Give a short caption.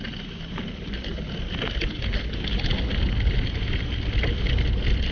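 Wind rushing over the microphone with tyre rumble on gravel while riding along a forest road.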